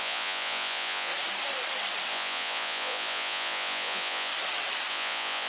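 Bigăr waterfall: water spilling in a thin curtain of strands over a moss-covered rock ledge and splashing into the pool below, a steady, even rush.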